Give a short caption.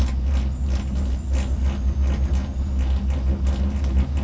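Gondola cabin of the Genting Highlands cable car in motion, heard from inside.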